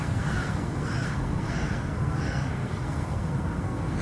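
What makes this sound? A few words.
bird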